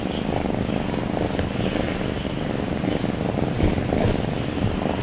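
Kitten purring, a faint steady rumble, with a few faint soft rustles about three and a half seconds in as it paws at a leather strip on the sofa.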